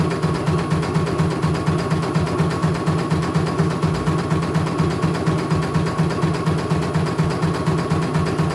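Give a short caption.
CNY E900 computerized embroidery machine stitching a design: a fast, even needle rhythm over a steady motor hum.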